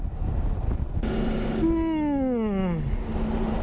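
Wind and road rush on the microphone of a motorcycle at speed. From about a second in until near the end a louder band of noise joins it, and a tone falls steadily in pitch by about an octave.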